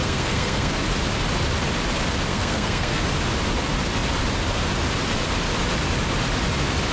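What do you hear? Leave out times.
Whitewater of a mountain river cascade rushing steadily over boulders, an even, unbroken wash of water noise.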